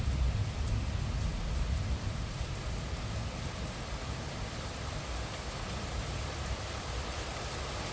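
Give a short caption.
Moderate rain falling steadily, picked up by a mobile phone's microphone.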